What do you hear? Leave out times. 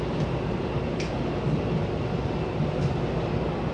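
Passenger train running, heard on board as a steady low rumble with a few faint ticks.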